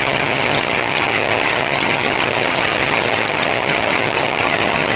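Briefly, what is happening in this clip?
Steady rain falling on leafy trees and bare ground.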